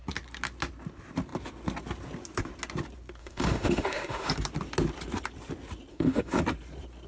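Cardboard box being opened by hand: scissors cutting the packing tape, then tape tearing and cardboard flaps being pulled open. Irregular sharp snaps and scrapes, the loudest crack about three seconds in.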